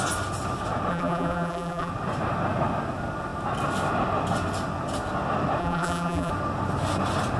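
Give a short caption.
CN train rolling past a grade crossing.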